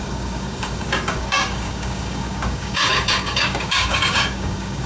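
A utensil knocking and scraping in a frying pan: a couple of separate clicks, then a quick run of clatter about three seconds in.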